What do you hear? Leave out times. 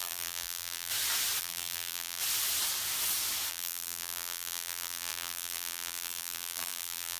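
Bite-size chicken thigh pieces sizzling on a Blackstone flat-top griddle.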